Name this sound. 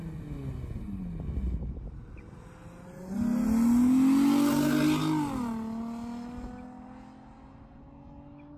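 car exhaust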